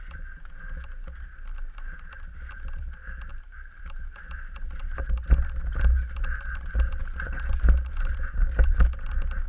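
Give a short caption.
Downhill mountain bike run heard from a GoPro: a heavy, fluctuating wind rumble on the microphone with a steady high-pitched hum over it, and the Scott Gambler's knocks and rattles as it hits bumps in the trail. The knocks are most frequent from about a quarter to nearly half way through.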